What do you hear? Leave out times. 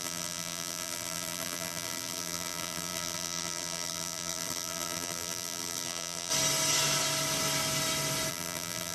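CNC stone engraving machine's spindle running steadily as its router bit carves a scroll pattern into a stone slab, a steady whine over grinding noise.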